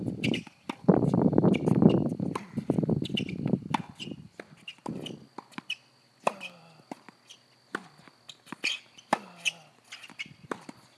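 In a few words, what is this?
tennis ball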